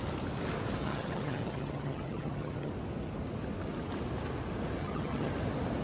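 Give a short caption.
Sea surf washing in among the rocks of a rocky shore: a steady, unbroken rush of water.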